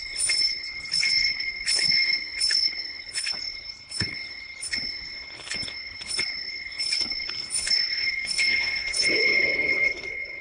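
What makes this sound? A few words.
bell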